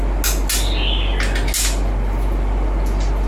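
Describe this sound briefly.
Irregular sharp clicks and taps as a set of steel HSS drill bits is handled and packed back into its case and the case is closed, over a steady low hum.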